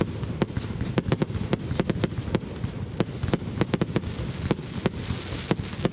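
Fireworks display: a rapid, irregular barrage of sharp bangs and cracks, several a second, over a continuous low rumble.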